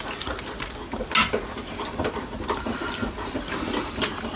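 Metal tongs clicking and scraping against the stainless steel inner pot of an Instant Pot while lifting out pieces of roast: scattered soft ticks, with one sharp clack just over a second in.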